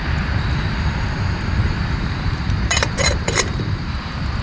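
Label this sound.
pot lid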